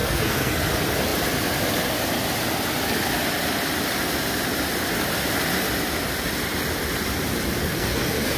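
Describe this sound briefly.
Sea surf washing steadily against shoreline rocks.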